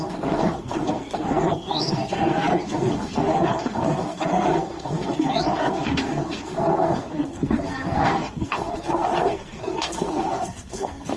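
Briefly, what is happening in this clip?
Hand-milking a water buffalo into a plastic bucket.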